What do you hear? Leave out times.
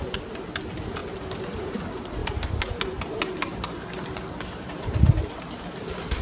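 Domestic pigeons cooing steadily.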